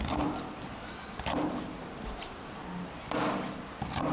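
Kitchen knife cutting through the crisp crackling skin of oven-roasted pork belly: four sharp crunches, each a separate cut, spaced unevenly.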